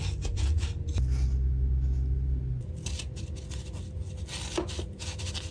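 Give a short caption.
Cinnamon sugar crunching and rasping on a plate as fried donuts are rolled and pressed into it, with a few sharp clicks along the way and a low steady hum underneath.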